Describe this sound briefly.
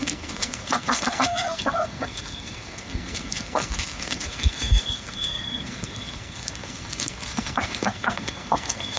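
Backyard hens clucking softly.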